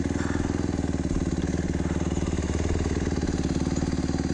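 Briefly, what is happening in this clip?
Small four-stroke single-cylinder dirt bike engine running steadily while riding.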